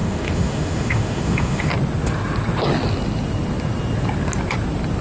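A few faint, irregular clicks and ticks from handling a spinning rod and reel, about seven spread across the few seconds, with one slightly louder click near the end.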